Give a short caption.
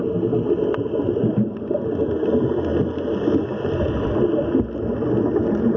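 Muffled underwater rushing and bubbling of water, dense and crackly throughout.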